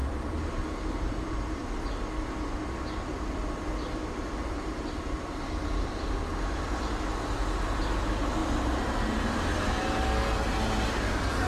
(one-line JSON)
{"title": "Main train station, Maribor, Slovenia - maribor2012 landmark: cona a", "date": "2012-06-19 13:06:00", "latitude": "46.56", "longitude": "15.66", "altitude": "271", "timezone": "Europe/Ljubljana"}